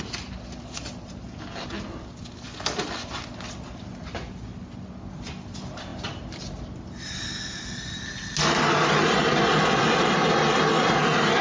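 Handheld gas torch being lit: a faint hiss of gas, a sharp igniter click about eight and a half seconds in, then the flame burning with a loud steady hiss. Before that, only small clicks of handling.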